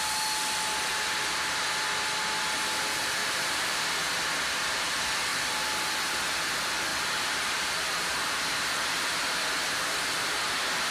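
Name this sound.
band saw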